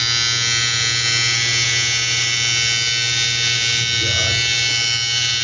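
Small electric hair trimmer switched on and buzzing steadily as it shaves the hair off a finger knuckle.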